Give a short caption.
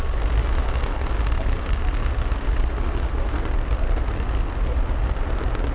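SpaceX Raptor methane rocket engine firing steadily during a static test: a loud, continuous rush of exhaust noise with a heavy low rumble.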